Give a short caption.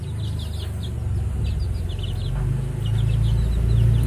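Young chickens peeping as they forage: runs of short, high, falling peeps.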